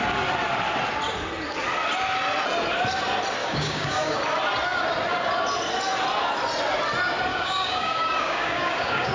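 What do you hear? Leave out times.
Basketball dribbling on a hardwood gym floor, with the indistinct voices of a crowd of spectators throughout.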